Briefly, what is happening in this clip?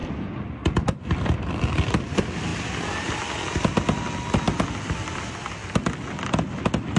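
Fireworks display: aerial shells bursting in rapid, irregular bangs over a continuous low rumble.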